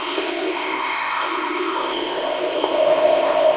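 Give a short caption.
Handheld stick blender motor whirring as it purées a pot of cooked onion, tomato, pepper and carrot curry base gravy.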